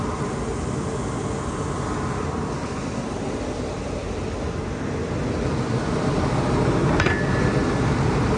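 Steady running noise of a Sanderson WDE-2-1300 twin-belt industrial wide belt sander, growing louder toward the end, with one short sharp click about seven seconds in.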